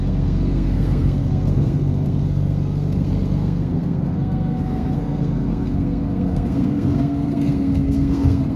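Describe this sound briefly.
Bus engine and drivetrain heard from inside the passenger saloon while the bus drives along, the engine note shifting up and down in steps several times.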